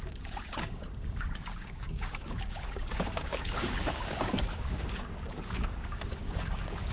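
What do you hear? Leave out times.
Wind buffeting the microphone as a steady low rumble, with water slapping and splashing irregularly against a kayak hull.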